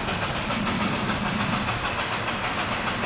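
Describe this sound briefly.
Steam locomotive Robert Dollar No. 3, a 2-6-2 tank engine, working toward the listener: rapid exhaust chuffing with steam hiss, growing steadily louder as it approaches.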